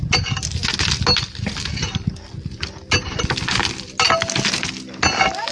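A steel pick striking hard, rocky gravel in a dig bank, about six blows roughly a second apart, each with a short metallic ring. Loose rock and dirt clatter down between the strikes. This is very hard ground to dig.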